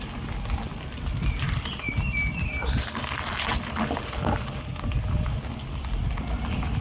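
Bicycle being ridden at about 15 km/h on a rough paved path: a steady low rumble of tyres and wind with irregular knocks and rattles from the bike over bumps.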